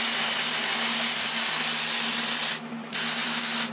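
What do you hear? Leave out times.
Cordless die grinder with a carbide burr grinding out the intake and exhaust ports of a Lincoln V12 flathead engine block.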